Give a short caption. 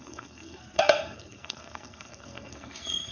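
A wooden spatula stirring chicken and pineapple chunks in simmering broth in a metal pan, over a steady bubbling hiss.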